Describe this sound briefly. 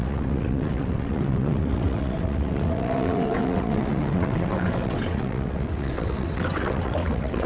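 Milk-based ice-cream mix being stirred by hand in a bucket.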